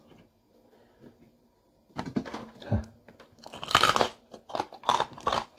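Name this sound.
chewing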